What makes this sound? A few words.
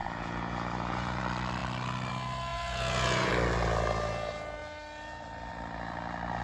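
model airplane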